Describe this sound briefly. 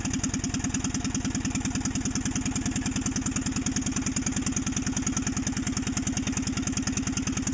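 The Wisconsin TF air-cooled engine of a 1954 Lincoln Weldanpower welder runs at a steady speed in freezing weather, soon after a cold start. Its rapid, even exhaust beat carries throughout.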